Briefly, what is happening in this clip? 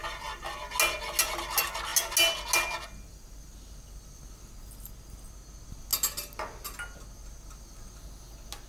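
A wire whisk beating sugar into a little milk in a small enamel saucepan to dissolve it, its wires tapping and scraping quickly against the pan, which rings with each tap.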